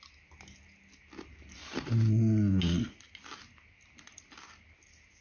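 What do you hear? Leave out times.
A man chewing a spoonful of crème brûlée, its caramelized sugar crust crunching with faint small clicks.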